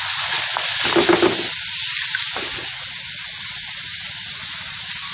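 Sliced onions deep-frying in hot oil in an iron kadai, a steady sizzle. A few light clinks and knocks, from the wire skimmer against the pan, come about a half to one and a half seconds in.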